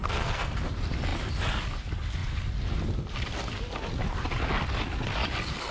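Skis cutting through deep powder snow, a hiss of spraying snow that swells with each turn about every second or two, over a low rumble of wind buffeting the microphone.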